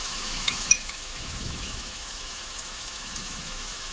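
Onions and oil sizzling steadily in a stainless steel frying pan around a dollop of crème fraîche just added, with a faint tick just under a second in.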